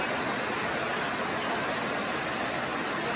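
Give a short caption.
Steady, loud rushing noise with no voices or tones in it.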